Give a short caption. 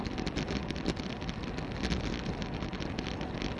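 Steady rush of wind over a bicycle-mounted camera's microphone, mixed with tyre hiss on the road surface, riding at about 20 mph.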